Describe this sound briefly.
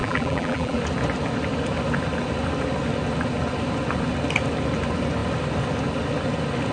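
Cutlassfish and radish braise simmering in an earthenware pot, a steady bubbling hiss.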